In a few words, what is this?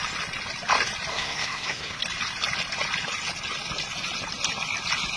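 water splashing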